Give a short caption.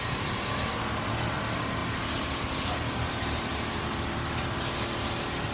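Steady machine din of a factory floor of quilting machines running: a constant low hum with several steady tones over a noisy wash.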